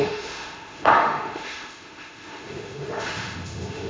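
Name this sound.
dog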